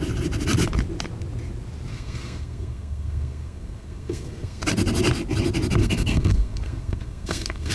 Sound effects > Objects / House appliances
Sounds of writing several words with a pencil on an old notebook with thin paper sheets, with some paper sounds. Recorded with Zoom H2.